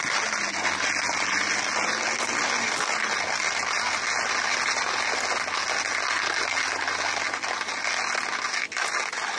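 Hand coffee grinder grinding coffee beans: a continuous crunching, crackling grind that starts just after the beginning and keeps going.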